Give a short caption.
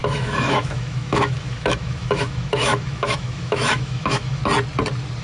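A metal spoon stirs minced garlic in melting butter in a stainless steel pan, over a light sizzle.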